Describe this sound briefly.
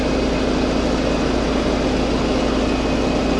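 American Eagle Embraer regional jet landing: the steady rush of its two rear-mounted turbofans.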